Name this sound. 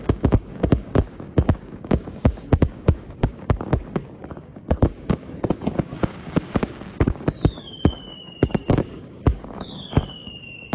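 fireworks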